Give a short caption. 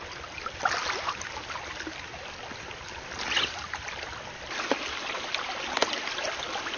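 A shallow stream runs over stones with steady water noise and some splashing. Scattered sharp clicks and knocks come from large freshwater mussel shells being handled and set down on rock.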